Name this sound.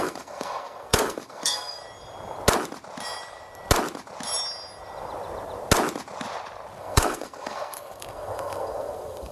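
gunshots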